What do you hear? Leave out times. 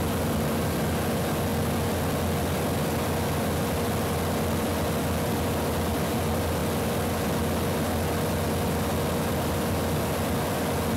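Light high-wing aircraft's engine and propeller running steadily in cruise, heard from inside the cockpit as a loud, unchanging drone with a rush of air noise and a steady hum.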